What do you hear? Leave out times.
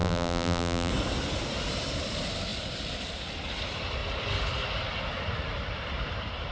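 Airbus A380 jet airliner landing: its four turbofan engines make a loud roar with a whine that slides in pitch.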